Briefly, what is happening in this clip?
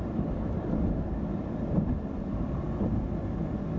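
Road traffic rumbling steadily, with vehicle horns honking.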